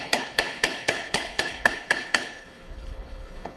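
Hammer tapping a flat, chisel-like scraper blade into the gasket seam of a Honda CA160's engine side cover, light metallic taps about four a second, to break the stuck gasket loose. The taps pause about two and a half seconds in and start again near the end.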